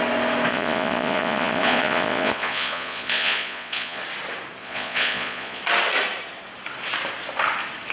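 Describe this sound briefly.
HP LaserJet M436nda laser copier running a multi-copy job.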